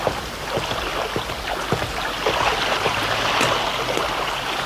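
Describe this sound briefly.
River water lapping and washing steadily against the hull of a moored barge, with a few sharp clicks now and then.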